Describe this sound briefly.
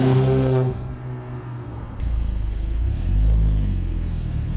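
Turbocharged 1.8-litre four-cylinder of a MKIV Volkswagen Jetta GLI, breathing through a 3-inch turbo-back exhaust, accelerating hard in a take-off. Its note climbs in pitch, drops at each gear change and climbs again, over several separate runs with abrupt cuts between them.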